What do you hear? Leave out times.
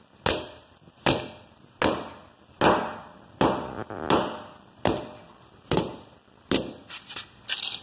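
Repeated hard blows of a hand tool on a fidget spinner lying on a concrete floor, smashing it apart.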